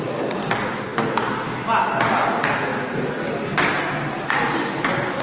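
Table tennis rally: a ping-pong ball clicking sharply off paddles and the table, several irregularly spaced hits.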